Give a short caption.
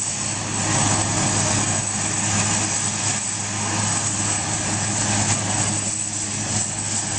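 Bundespolizei Super Puma helicopter running on the ground with its rotor turning, before lift-off: a steady high turbine whine over a low drone.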